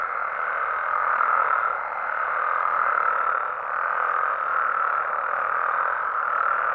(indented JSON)
{
  "title": "Lavaderos, San Luis Potosi, Desert, Mexico - Toads and frogs during the night in the desert (San Luis Potosi, Mexico)",
  "date": "2019-06-20 23:00:00",
  "description": "During the night close to a pound in the small community of Lavaderos (Desert of San Luis Potosi, Mexico), some toads and frogs are singing, happy to had some rain during the day.... after a few months very dry.\nRecorded by a AB setup with 2 B&K 4006 Microphones\nOn a Sound Devices 633 recorder\nSound Ref MXF190620T15\nGPS 23.592193 -101.114010\nRecorded during the project \"Desert's Light\" by Félix Blume & Pierre Costard in June 2019",
  "latitude": "23.59",
  "longitude": "-101.11",
  "altitude": "1886",
  "timezone": "America/Mexico_City"
}